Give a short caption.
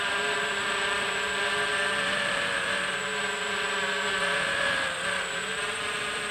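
Multirotor drone's electric motors and propellers whining steadily, heard from the camera on board, several tones over a hiss.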